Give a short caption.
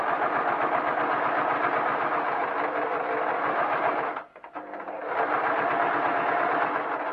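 Electric sewing machine stitching a seam through felt and fake fur.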